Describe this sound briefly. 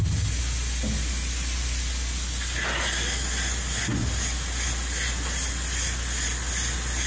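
Spray foam gun hissing steadily as open cell foam insulation is sprayed onto the underside of a roof deck, with a steady low hum beneath and a few dull knocks.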